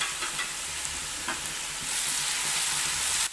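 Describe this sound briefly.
Onions, dried red chillies and curry leaves sizzling in hot oil in a metal pan while being stirred.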